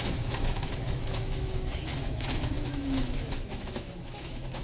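Scania N280UD double-decker bus running on compressed biogas, heard from inside the lower deck while it drives: a low engine and road rumble with a drone whose pitch rises and falls, and frequent rattles and clicks from the bodywork and fittings.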